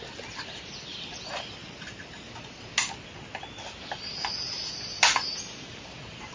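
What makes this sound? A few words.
plastic parts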